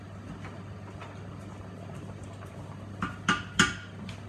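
A large pan of rice boiling on the hob under a steady low hum. A little past three seconds in come three sharp clinks of kitchenware, the last the loudest.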